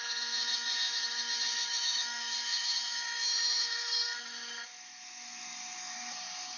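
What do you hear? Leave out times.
Router spindle running steadily with a high whine.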